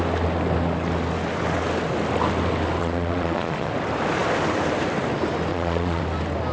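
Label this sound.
surf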